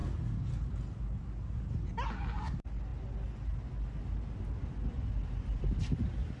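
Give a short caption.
Loud, rumbling outdoor street noise under scattered voices.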